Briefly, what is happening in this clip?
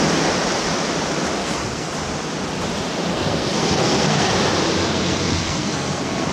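Small sea waves breaking and washing up a sandy, shingly cove, a steady surf hiss with wind buffeting the microphone.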